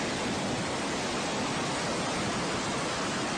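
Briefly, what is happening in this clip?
Muddy debris flow rushing down a channel, a steady rushing of water and rock.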